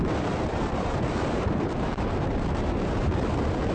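Hurricane-force wind buffeting the microphone in a loud, steady rush of noise.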